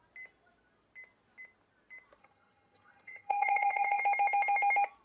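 Midland WR300 weather radio: several short key beeps as its buttons are pressed, then its alert siren sounds loudly for about a second and a half as a fast pulsing two-tone alarm, about eight or nine pulses a second, and cuts off, as in a siren test.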